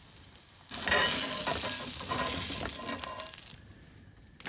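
Fried egg sizzling in a cast iron skillet, with faint crackles at first. About a second in, a loud burst of sizzling and scraping starts as a spatula slides under the egg and lifts it, lasting nearly three seconds before dying back down.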